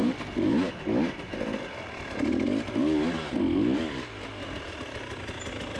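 Husqvarna two-stroke dirt bike engine revving in a series of short throttle bursts, the pitch rising and falling with each, then settling to lower steady running about four seconds in.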